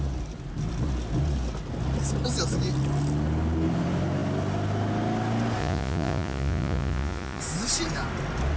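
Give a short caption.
Rover Mini's A-series four-cylinder engine heard from inside the cabin while driving, revving up and easing off several times as it pulls through the gears.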